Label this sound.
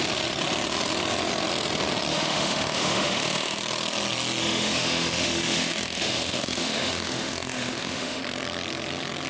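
boat engine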